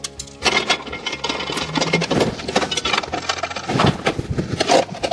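Metal clanking, scraping and rattling as the butterfly chassis brace is fitted up against the frame rails and its bolts are started by hand: irregular knocks and clicks in quick succession.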